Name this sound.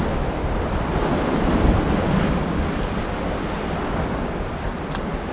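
waves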